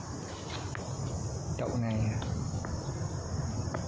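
A steady high-pitched insect chorus, with a single sharp click about a second in.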